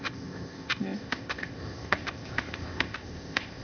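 Knife cutting food on a plate: a series of irregular sharp clicks as the blade strikes the plate. Under it runs the steady high chirring of night insects.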